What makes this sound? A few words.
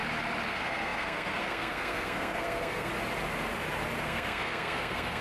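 train brakes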